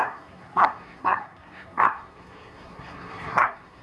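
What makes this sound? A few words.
dog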